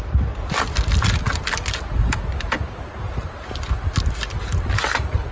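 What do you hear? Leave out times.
Light rustling and tapping as a cut-to-fit window covering is handled and pressed into an SUV's rear door window frame, with scattered short clicks over a steady low rumble.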